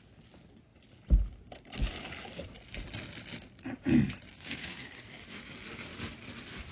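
Rustling and crinkling from things being handled, with several dull knocks; the loudest knock comes about a second in.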